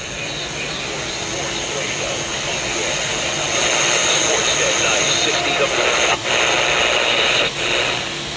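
Static hiss from a Grundig AM/FM/shortwave radio tuned to an empty station. It swells about three seconds in as the radio picks up interference from the Tesla coil system that has just been switched on, and cuts out briefly twice near the end.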